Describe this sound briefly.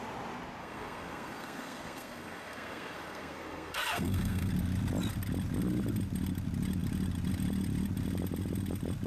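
Suzuki GSX1100S Katana's air-cooled inline four breathing through a hand-bent 4-into-1 exhaust with a straight-through silencer.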